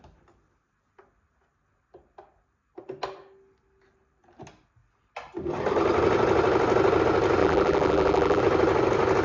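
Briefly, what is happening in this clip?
Pfaff hobby 4260 electric sewing machine stitching test patterns on sample cloth in two steady runs.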